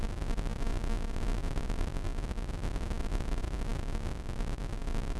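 Distant thunder rumbling continuously through a lightning storm: a steady low rumble with noise, with no single sharp clap standing out.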